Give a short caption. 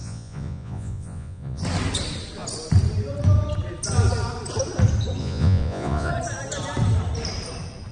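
Basketballs bouncing on a hardwood gym floor during a pickup game, with repeated sharp knocks, mixed with players' indistinct voices in a large gym.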